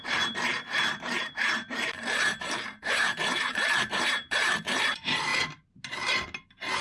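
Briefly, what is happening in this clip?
Hand file rasping in quick back-and-forth strokes on a rusty metal axe head, filing out the socket and slots.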